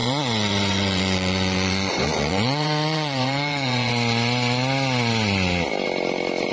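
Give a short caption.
Stihl two-stroke chainsaw cutting into the base of a standing teak trunk, the engine running under load throughout. Its pitch sags as the chain bites and climbs again.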